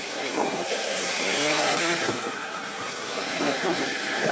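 Yamaha XJ600's air-cooled inline-four engine accelerating under way, its note climbing and then dropping a little after two seconds in. A few thumps of wind on the microphone near the end.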